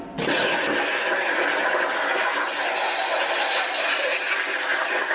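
Cut50L air plasma cutter's torch cutting metal: a click, then a steady, harsh hiss of the plasma arc and compressed air that comes up about half a second in and holds.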